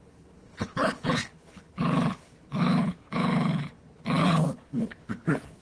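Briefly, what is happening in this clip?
Small curly-coated dog growling with a tennis ball in its mouth, guarding the ball from a hand reaching for it. It growls in a run of short rumbles.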